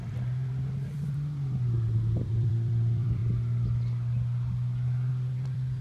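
An engine running steadily, with a low hum that drops slightly in pitch about a second in.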